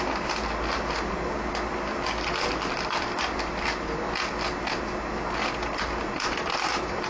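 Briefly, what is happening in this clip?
Plastic 3x3 Rubik's cube being turned rapidly during a speedsolve: a stream of irregular clicks as the layers snap round, over a steady hiss.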